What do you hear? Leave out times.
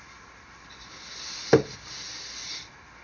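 A chip-carving knife slicing into a wooden board in short scraping strokes, with pauses between cuts. Two sharp knocks.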